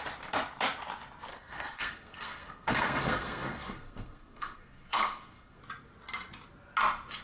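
Clear plastic card cases and packaging being handled on a counter: a string of sharp clicks and knocks, with about a second of rustling and scraping about two and a half seconds in.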